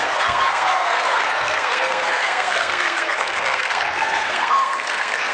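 Studio audience applauding steadily, with a few voices calling out through the clapping.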